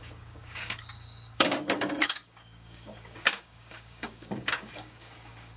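Sharp clicks and clatter of a drill bit being changed on a cordless drill: a quick burst of rattling clicks about one and a half seconds in, then a few single clicks, over a steady low hum.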